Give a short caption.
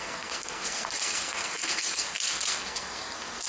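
Thin origami paper crinkling and crackling as fingers fold and press the creases of a paper bird's beak, with irregular crisp clicks and rustles.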